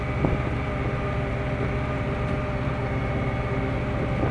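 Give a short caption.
Honda Pioneer side-by-side's engine running at a steady pace, heard from the driver's seat, with the rumble of tyres on a dirt track and a couple of sharp knocks.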